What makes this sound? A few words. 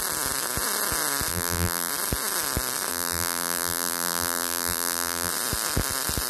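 MIG welder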